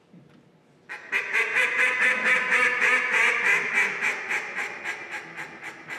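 A mallard duck call blown by a contest caller imitating a live mallard hen: about a second in, a long, rapid string of quacks at roughly four a second starts loud and gradually fades toward the end.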